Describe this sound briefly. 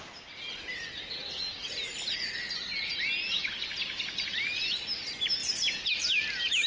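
Flowing stream water with faint bird calls.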